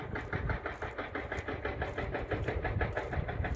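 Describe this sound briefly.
Engine of construction machinery running steadily with a fast, even pulsing.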